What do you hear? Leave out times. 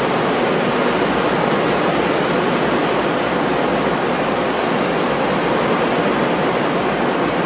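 Ocean surf washing onto a beach: a steady, even roar of breaking waves with no single crash standing out.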